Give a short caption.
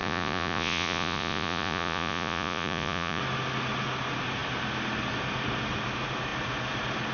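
Truck engine of a mobile container washing vehicle running steadily.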